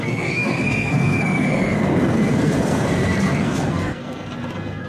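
Ultra Twister roller coaster train running on its track, a loud rumble with a high drawn-out squeal near the start and a shorter squeal after about three seconds.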